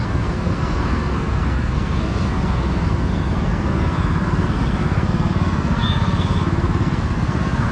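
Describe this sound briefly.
Steady roadside traffic rumble of passing motorbikes and cars, with a few short high horn toots.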